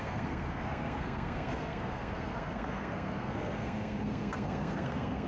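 Skateboard wheels rolling on a concrete bowl, a steady rumble, with two sharp clacks of the board, one just after the start and one about four and a half seconds in.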